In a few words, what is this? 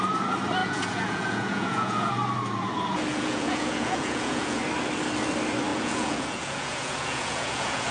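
siren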